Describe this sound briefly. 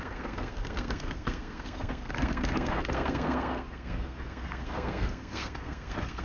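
Mountain bike descending a loose dirt trail: a steady rush of tyre and wind noise with scattered rattles and clicks.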